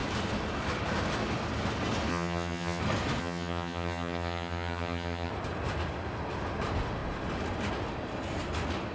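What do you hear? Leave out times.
Union Pacific freight train rolling slowly past at about 5 mph, its car wheels clicking and clacking over the rails with a steady rumble and many irregular knocks.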